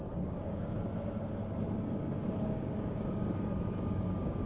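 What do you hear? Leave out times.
Mercedes-Benz O 530 G Citaro articulated bus running, its diesel engine and drivetrain droning steadily with faint whining tones gliding up and down.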